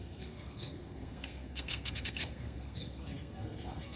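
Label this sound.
sunbird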